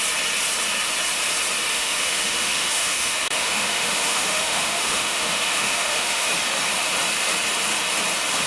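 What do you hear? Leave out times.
Standing steam locomotive 34052 Lord Dowding, a rebuilt Bulleid light Pacific, hissing steadily as it lets off steam.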